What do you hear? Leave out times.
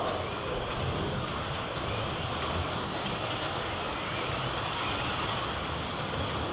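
Slot cars racing round a multi-lane track: the high whine of their small electric motors rises again and again as they accelerate out of the bends.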